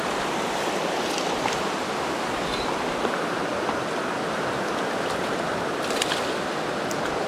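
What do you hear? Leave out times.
Shallow, rocky river current running over a riffle: a steady rush of water.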